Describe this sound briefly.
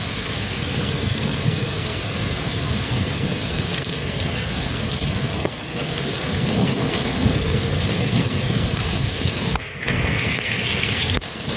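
Heavy hail and rain pelting down in a steady hiss.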